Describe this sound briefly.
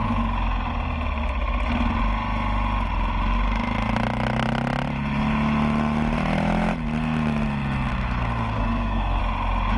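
Kawasaki KLR 650 C's single-cylinder four-stroke engine, breathing through a GPR aftermarket exhaust with a short dB killer, pulling on the move. The engine note climbs under throttle, drops off sharply at each shift or roll-off, and climbs again, several times over.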